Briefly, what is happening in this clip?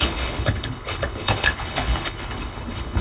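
Metal air rifle parts being handled on a workbench: scattered clicks and clinks.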